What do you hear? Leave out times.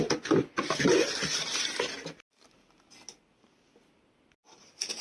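Several sharp clicks and knocks.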